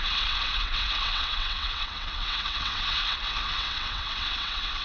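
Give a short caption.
Suzuki Jimny driving on a dirt road, heard from a camera mounted outside on its body: wind buffeting the microphone with a deep rumble over the engine and tyre noise.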